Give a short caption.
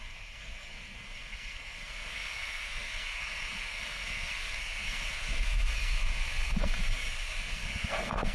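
Rushing water and the hiss of a rider sliding down a water slide, heard from close to the rider.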